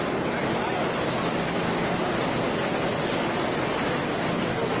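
IBIS Smart-binder finishing line running in line with a Buhrs BB700, a loud, steady, even mechanical noise without pauses.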